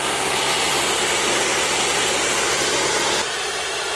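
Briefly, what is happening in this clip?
A firefighting medium-expansion foam nozzle sprays foam in a loud, steady rush.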